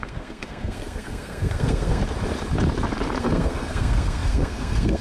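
Wind buffeting the microphone while a mountain bike is ridden down a trail, with the bike's rattle and clatter over rough ground. Louder from about one and a half seconds in.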